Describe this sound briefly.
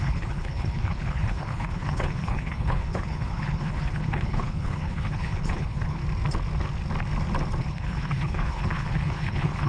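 Steady wind rumble on the camera microphone and tyre noise over loose gravel from an electric mountain bike riding a rough track, with small clicks and rattles throughout.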